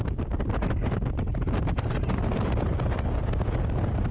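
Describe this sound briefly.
Speedboat water taxi under way: a steady low engine drone with rushing wind on the microphone and frequent irregular knocks of the hull and spray, heard from inside the cabin.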